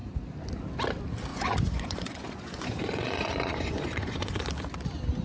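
Mute swans at close range: a few short, sharp sounds, then a longer rasping, rapidly pulsing sound starting about two and a half seconds in and easing off about a second and a half later.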